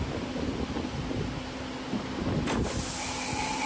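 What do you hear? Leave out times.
CNC camless spring forming machine running as it forms flat wire hook springs: a steady machine hum under low rumble.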